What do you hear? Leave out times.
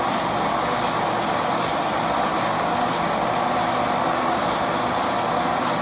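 John Deere 10A hammer mill running steadily, belt-driven by a tractor engine under load, as ears of corn are fed in and ground into feed.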